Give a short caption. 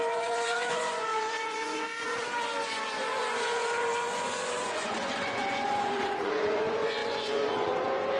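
Open-wheel BOSS GP racing cars (ex-Formula 1, GP2 and Auto GP single-seaters) at race speed, their engines revving high and dropping through gear changes as they pass one after another.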